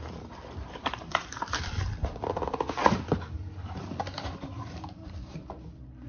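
Small cardboard box being handled and pulled open: flaps scraping and rustling, with a quick run of clicks and crinkles that is loudest about two and a half seconds in.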